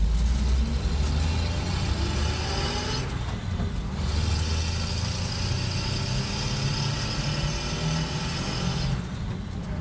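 A 1962 Willys Jeep FC-170 forward-control truck being driven, heard from inside its cab: steady engine drone with road noise. The sound eases off briefly twice, once about a third of the way in and again near the end.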